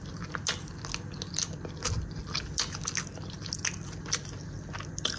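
Close-up eating sounds of a crisp, pan-toasted tortilla quesadilla wedge being bitten and chewed: a string of sharp, irregular crunches about once a second.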